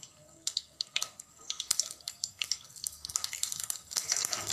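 Mustard seeds popping and spluttering in hot sesame oil in a kadai: sharp, irregular pops, a few each second, the sign that the oil is hot enough for tempering. A low steady frying hum comes in near the end.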